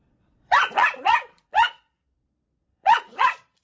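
Dachshund barking in short, sharp yaps: four quick barks about a second in, then two more near the end.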